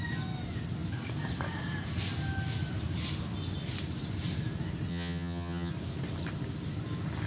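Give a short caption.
Broom sweeping a dirt yard in short, irregular swishes.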